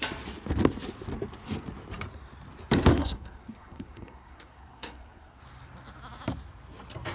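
Knocks and clatter from a plastic treat jar and its screw lid being handled, with a loud rough goat bleat about three seconds in.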